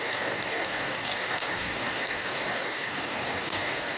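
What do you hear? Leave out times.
Steady insect chorus of chirring crickets.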